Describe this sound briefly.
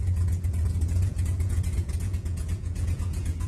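1970 Dodge Coronet R/T's 440 Six Pack V8 running at idle on its first start with a new starter, a deep steady note.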